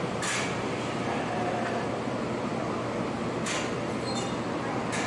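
Steady background din of a sheep sale barn, with three short sharp clicks: about half a second in, near four seconds, and near the end.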